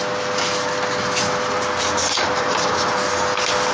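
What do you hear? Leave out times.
A sheet of paper rustling as it is folded and creased by hand.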